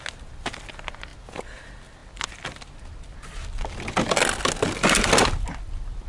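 Dry cracking and crunching as a dried steer carcass's hide, horn and bone are handled and pulled at: a few scattered cracks, then a dense burst of cracking about four seconds in.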